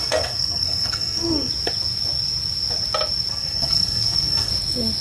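Steady high-pitched cricket trill throughout. A sharp click about a third of a second in as the aluminium pot's lid comes off, and a couple of lighter knocks as the lid is handled and set down.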